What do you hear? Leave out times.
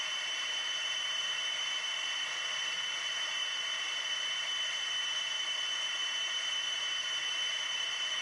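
Laser engraving machine running steadily as it ablates a relief into a polymer gun frame: a continuous high whine over a hiss.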